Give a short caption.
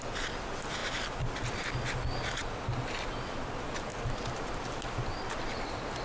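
Small dry twigs crackling and snapping as they are handled, a string of irregular sharp clicks with a few dull knocks beneath.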